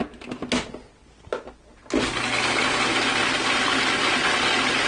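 A few sharp knocks, then about two seconds in a Cuisinart food processor motor starts and runs steadily with a low hum, giving the walnut pesto a final short blend.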